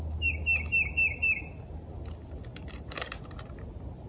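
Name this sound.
bird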